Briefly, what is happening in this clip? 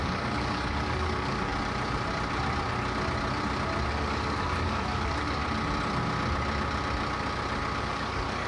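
An engine running steadily at a constant speed, with a steady high whine over the engine noise.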